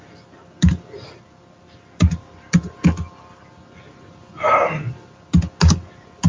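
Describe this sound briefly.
Typing on a computer keyboard: irregular keystrokes, some in quick runs.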